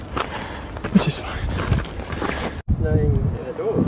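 Footsteps and rustling on a rough mountain trail with short breathy voice sounds close to the microphone; the sound breaks off abruptly nearly three seconds in, and a voice follows.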